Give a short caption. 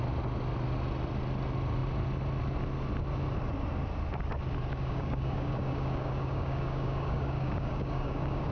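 Triumph Street Twin's 900 cc parallel-twin engine running steadily through its exhaust, picked up by a rider's chest-mounted camera.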